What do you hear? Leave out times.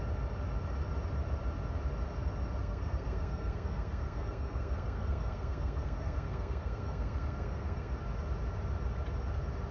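Norfolk Southern diesel-electric locomotive idling at a standstill: a steady low rumble, with a thin steady whine above it.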